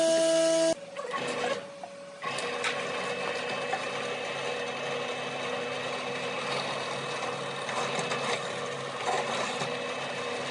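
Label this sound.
power tools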